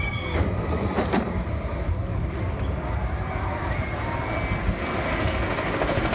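Expedition Everest roller coaster train rolling along its track: a steady rumble, with a few sharp clicks and a short high squeal in the first second or so.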